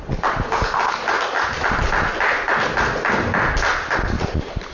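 Light applause from a small audience: quick, fairly even claps at about six or seven a second, dying away near the end.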